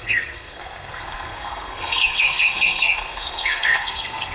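Birds singing, with a quick run of repeated chirps about two seconds in, over faint outdoor background noise.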